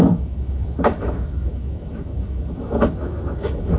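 A few scattered light clicks as a small metal retaining nut and O-ring are fitted by hand onto the fuel outlet of a plastic diesel heater tank, over a low steady background rumble.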